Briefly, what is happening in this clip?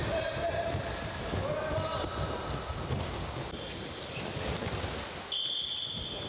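Warm-up in a wrestling hall: repeated thuds and footfalls of wrestlers on the mats, with men's voices.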